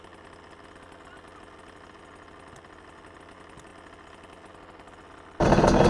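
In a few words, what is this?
dirt bike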